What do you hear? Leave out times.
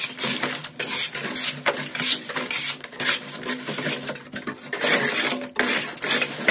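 Dense, irregular clattering and scraping: many small knocks and clicks in quick succession.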